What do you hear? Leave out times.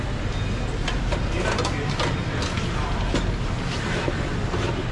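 Fruit being cut and packed by hand: a paring knife clicking and tapping on a plastic cutting board and clear plastic clamshell boxes being handled, many small clicks and knocks over a steady low hum.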